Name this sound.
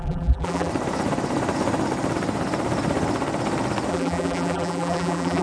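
helicopter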